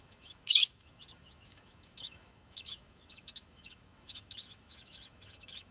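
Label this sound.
lovebird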